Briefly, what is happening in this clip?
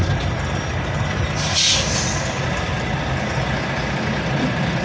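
Low rumble of a car creeping forward and idling behind a box truck.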